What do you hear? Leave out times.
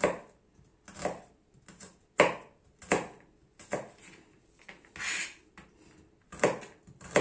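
Kitchen knife slicing garlic cloves on a plastic cutting board.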